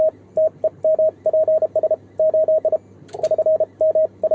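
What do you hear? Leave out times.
Morse code sent on a home-made 3D-printed single-lever paddle, heard as the transceiver's CW sidetone: a single steady beep of one pitch, keyed on and off in quick dots and dashes.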